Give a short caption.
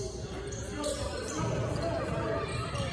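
A basketball bouncing on a hardwood gym floor during live play, with indistinct calls from players and spectators.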